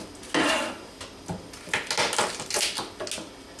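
Kitchen knife chopping garlic on a cutting board: a run of sharp, irregular knocks, the loudest about half a second in.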